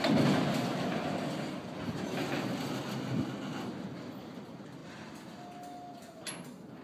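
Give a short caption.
Autorack freight cars rolling past on steel wheels over the rails.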